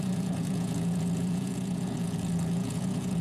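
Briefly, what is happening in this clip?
Lamborghini Diablo SV-R's V12 through its open twin exhaust pipes.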